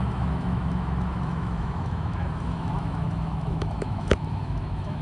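Low rumble of a pickup truck's engine as it drives off down the street, easing a little at first and then holding steady. A sharp click about four seconds in.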